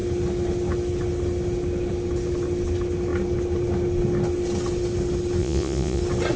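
Steady kitchen hum with one constant tone, faint scattered ticks and rustles of hands at work, and a single sharp click near the end.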